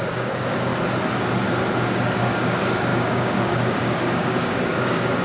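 A duster rubbing across a whiteboard as writing is wiped off, a steady scrubbing noise over a low steady hum.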